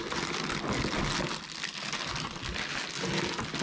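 Clear plastic packaging bags crinkling and rustling as a hand blender and its attachments are handled and unwrapped from their box, with many small crackles and no pauses.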